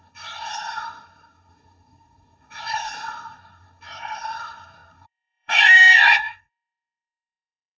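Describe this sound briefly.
Indian peafowl (peacock) calling.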